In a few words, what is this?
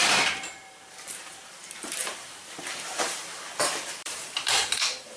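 garage door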